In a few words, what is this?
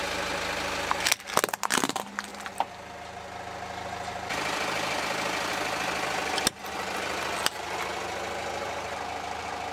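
car crushing toys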